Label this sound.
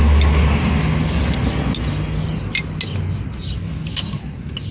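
brake shoes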